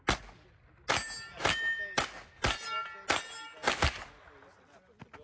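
Eight carbine shots, irregularly spaced, fired while moving through a shooting stage; several are followed by a brief metallic ring, typical of hits on steel targets. Small faint clicks follow after the last pair of shots.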